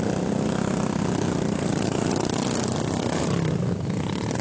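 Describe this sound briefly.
Racing ride-on lawnmowers' small petrol engines running as the mowers drive over a muddy track.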